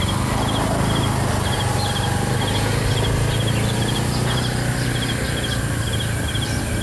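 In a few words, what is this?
insect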